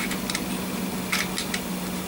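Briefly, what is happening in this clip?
Quartz clock movement being turned round by hand to sweep the hands, giving irregular light clicks from its gears and setting knob. A faint steady hum lies underneath.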